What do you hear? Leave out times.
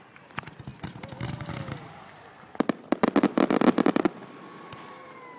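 Aerial firework shells bursting overhead.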